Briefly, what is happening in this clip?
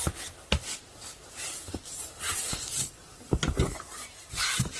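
Hands pressing, rubbing and handling a TPE foam yoga mat.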